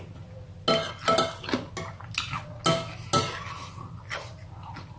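Metal spoon clinking and scraping against a large ceramic plate while scooping salad, a run of sharp clinks with a brief ring, the loudest about a second to three and a half seconds in.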